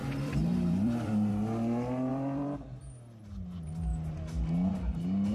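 BMW rally-sprint car's engine revving hard as it is driven around a tight course. The pitch climbs for about two seconds and cuts off sharply about two and a half seconds in. After a short dip it climbs again toward the end.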